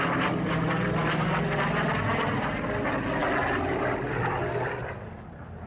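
Vought F4U Corsair's Pratt & Whitney R-2800 radial piston engine and propeller running loud and steady in a flying display pass, growing fainter about five seconds in as the plane pulls away.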